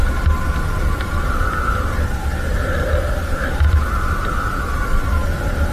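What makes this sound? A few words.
snowmobile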